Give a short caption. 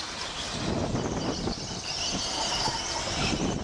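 Racing go-kart driven hard around an indoor track, heard from the driver's helmet: a steady rush of kart running noise and wind on the microphone.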